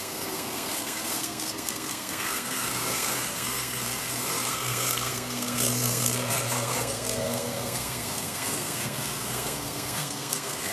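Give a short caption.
A handheld rotary buffer running steadily, its abrasive wheel grinding the rubber on the inside of a tractor tyre to prepare it for a patch.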